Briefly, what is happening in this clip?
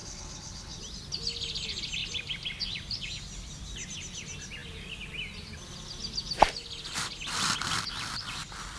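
Birds singing and chirping over a low steady outdoor background, with phrases of rapid trills.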